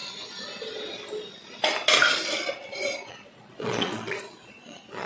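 Cooking oil poured in a thin stream into an empty heated enamel pot: a faint trickling pour, with a few short louder splashes or clinks against the pot about two and four seconds in.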